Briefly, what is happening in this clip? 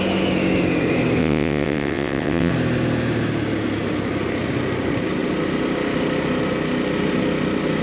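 Motorcycle engine heard from the rider's seat, accelerating and shifting through the gears: its pitch climbs and drops back sharply at each shift, over a steady rush of wind.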